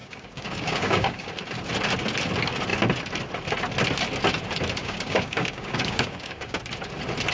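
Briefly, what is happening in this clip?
Hail and wind-driven rain pelting a vehicle's body and windshield.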